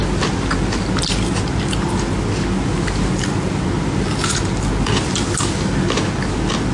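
A person eating, faint chewing and biting with scattered sharp little clicks.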